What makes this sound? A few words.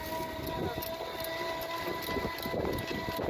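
vehicle engine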